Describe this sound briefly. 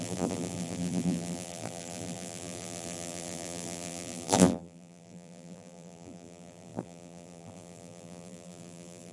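1959 Ford Fairlane 500's engine idling steadily with the hood open.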